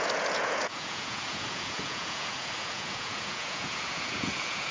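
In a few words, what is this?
waterfall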